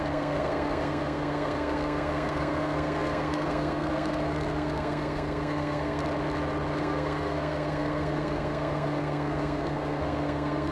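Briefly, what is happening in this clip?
Motorcycle engine running steadily at cruise.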